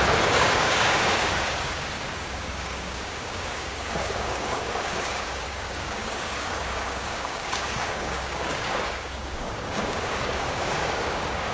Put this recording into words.
In the dock, Windy, Tide, Zoom H6 +Rode NT4